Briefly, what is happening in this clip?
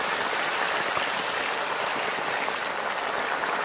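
Whole cabbage kimchi frying in hot pork fat in a wok.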